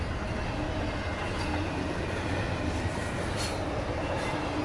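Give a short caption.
Intermodal freight train's double-stack and flatcar cars rolling past at speed.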